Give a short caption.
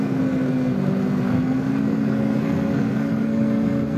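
Randon backhoe loader's diesel engine running at working speed, heard from the operator's cab.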